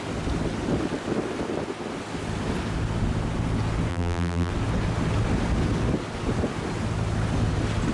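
Wind buffeting the microphone over the rush of choppy sea water, with the steady drone of a boat's engine underneath.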